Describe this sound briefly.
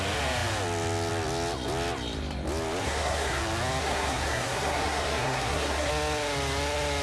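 Stihl MS 881 two-stroke chainsaw running under load in a cut, its engine pitch repeatedly sagging and picking up again as the chain bites into the wood.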